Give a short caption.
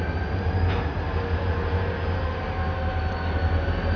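Diesel-electric road-switcher locomotives of the Reading & Northern running as they move slowly: a steady low engine rumble with a high, slightly wavering whine above it and a few faint clicks.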